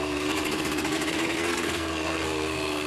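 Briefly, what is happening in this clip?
1978 Yamaha DT 125 MX's single-cylinder two-stroke engine, ridden under load.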